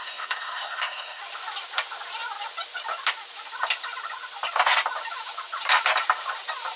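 Glue brush scratching on redwood and the wood pieces being handled on a workbench: scattered small clicks and knocks, the sharpest knock about five and a half seconds in.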